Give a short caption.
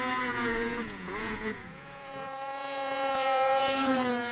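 Snowmobile engine revving up and down while being ridden, its pitch repeatedly rising and falling.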